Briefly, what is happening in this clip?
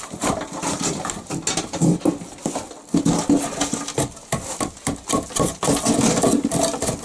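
Broken brick, clay and soot being scraped and picked out of a brick stove by hand, with irregular scraping and clattering of rubble.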